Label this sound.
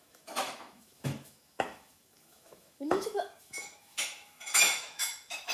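spoon in bowl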